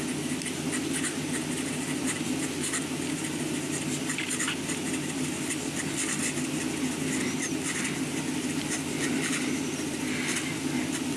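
Fountain pen with a mini Fude nib scratching faintly across notebook paper in quick cursive strokes, a nib with quite a bit of feedback, over a steady low hum.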